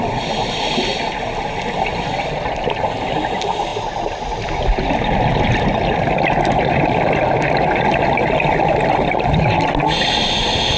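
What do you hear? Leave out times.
Scuba diver's breathing through a regulator, heard underwater through the camera housing.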